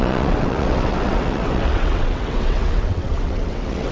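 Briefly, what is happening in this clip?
Ocean surf washing in over a sandy beach, with wind buffeting the microphone as a steady low rumble.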